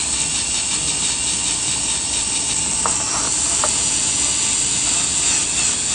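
Slow-speed dental handpiece running with a finishing disc against a composite restoration on a model incisor: a steady high hiss, with two faint ticks around the middle. The disc is being used in place of a bur to cut grooves into the tooth's surface.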